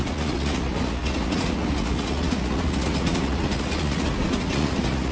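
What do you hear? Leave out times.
A steady, heavy rolling rumble with a fast clattering rattle, the sound of a large vehicle on the move.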